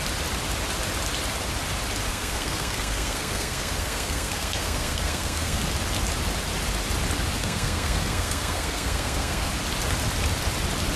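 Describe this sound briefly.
Steady rain with thunder rumbling.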